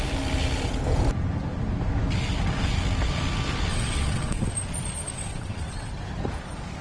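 Wind buffeting the microphone and bicycle tyres rumbling on a paved path while riding; the rumble eases as the bike slows onto grass about four to five seconds in, with a brief thin high squeal soon after.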